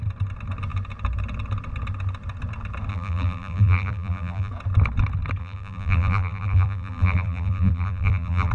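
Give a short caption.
Mountain bike riding over a rough, rocky dirt trail, heard through a handlebar-mounted camera: constant rattling and knocking as the bike and mount jolt over bumps, over a low rumble of wind on the microphone.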